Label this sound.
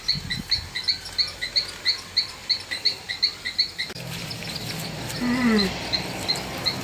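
animal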